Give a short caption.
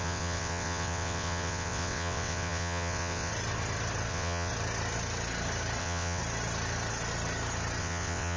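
Borewell drilling rig's engine running steadily with a low pulsing throb.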